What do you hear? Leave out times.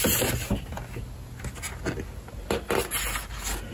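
Pages of a large hardback photo book being handled and turned: soft paper swishes and rubbing.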